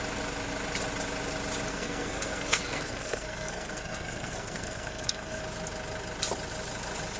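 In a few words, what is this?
truck engine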